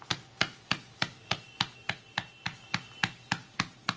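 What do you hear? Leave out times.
A hand patting a disc of pearl millet (bajra) dough flat on a flour-dusted board.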